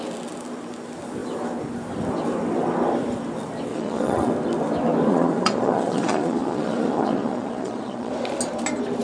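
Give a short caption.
A small air blower feeding the foundry furnace, running with a steady hum and a rush of air that swells and fades.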